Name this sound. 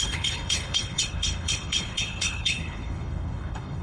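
crossing bell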